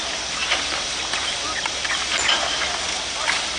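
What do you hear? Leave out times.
Outdoor ambience: a steady high hiss with scattered, irregular sharp clicks and clinks.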